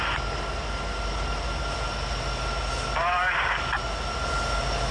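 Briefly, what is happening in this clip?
Diesel locomotives of a Norfolk Southern freight train run with a steady low drone as the train approaches.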